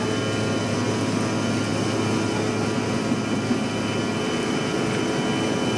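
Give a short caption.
Bombardier CRJ-1000's rear-mounted General Electric CF34 turbofan engines at takeoff thrust, heard inside the cabin during the takeoff roll: a loud, steady roar made of many steady whining tones over a dense rushing noise.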